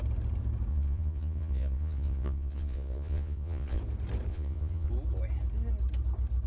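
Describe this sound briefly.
Loud, steady low rumble of a roofless Lincoln driving on a rough dirt road: engine, tyre and wind noise through the open cabin, with occasional short rattles.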